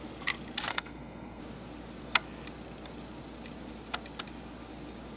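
A few faint, sharp clicks and taps from fingers handling a small die-cast toy armored truck, the loudest a little over two seconds in, over a low steady room hum.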